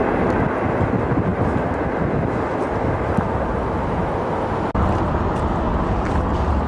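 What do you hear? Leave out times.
Amtrak Acela Express electric trainset passing at speed: a loud rush of wheels on rail.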